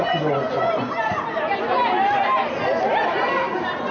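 Several voices calling and chatting over one another at a football pitch, with no single voice clear.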